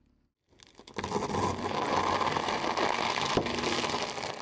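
A car tyre rolling over a block of dry instant noodles and crushing it: a dense crackling crunch that starts after a moment of silence and lasts about four seconds, with one sharper crack near the end.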